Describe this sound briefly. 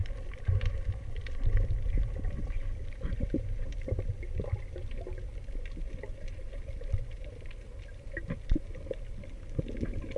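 Underwater sound picked up by a camera held below the surface.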